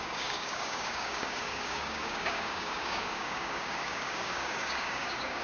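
Steady outdoor background hiss with a low rumble, broken by a sharp click at the very start and a couple of faint taps.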